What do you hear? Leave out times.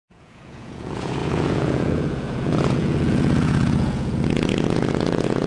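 Sport motorcycle engines revving and accelerating, the pitch rising and falling again and again as the bikes shift and ride past.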